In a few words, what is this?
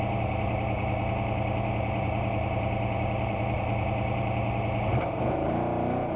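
race truck engine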